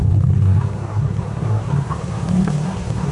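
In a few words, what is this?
motorcycle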